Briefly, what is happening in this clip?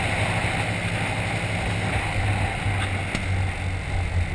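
Scooter's small engine running while riding, with wind rushing over the bike-mounted microphone.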